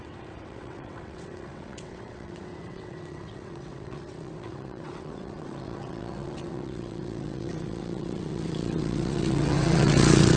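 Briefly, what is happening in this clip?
A motor vehicle approaching and passing by.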